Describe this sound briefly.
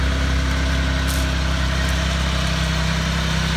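Mitsubishi Minicab kei truck's small engine idling steadily.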